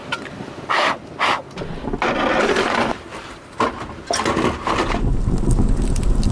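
Split firewood and a metal waffle iron knocking and scraping as they are pushed into a wood stove's firebox: a handful of short, sharp clatters. About four and a half seconds in, a steady low rumble of the wood fire burning in the stove takes over.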